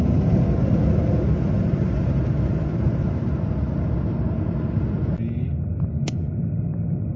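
Steady engine and road rumble heard inside a moving car's cabin as it slows, with a sharp click about two-thirds of the way through.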